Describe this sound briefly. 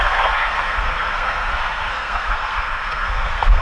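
Small waves lapping and splashing against shoreline rocks in a steady wash, with wind rumbling on the microphone.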